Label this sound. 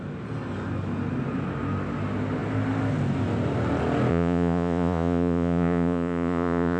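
vehicle engine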